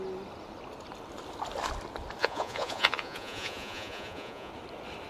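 Water splashing and sloshing in a few quick bursts in the middle as a hooked trout is scooped into a landing net in a shallow stream, over the steady rush of the flowing river.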